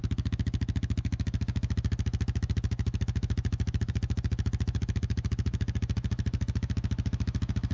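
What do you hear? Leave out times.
Motorcycle engine catching on the electric starter and settling into a steady idle.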